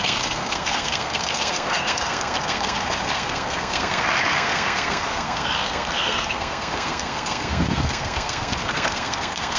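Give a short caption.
Hoofbeats of a saddled horse moving at a walk and jog on sand arena footing, a run of soft regular thuds.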